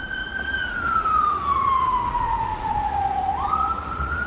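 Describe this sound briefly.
Metropolitan Police BMW X5 sirens wailing over city traffic.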